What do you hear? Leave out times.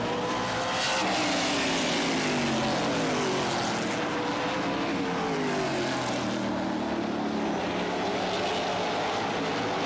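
A field of open wheel modified race cars' V8 engines running at racing speed, their pitch climbing and falling again and again as they go through the turns and down the straights.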